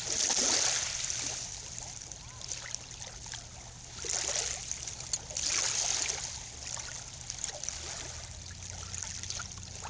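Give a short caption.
Small lake waves lapping on a sandy shore, heard up close.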